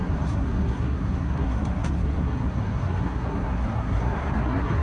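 Steady low rumble of motor vehicles, with a few faint clicks.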